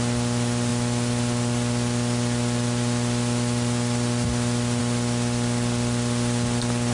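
Steady electrical mains hum from the microphone and sound system, a low buzz with evenly spaced overtones, with a couple of faint ticks.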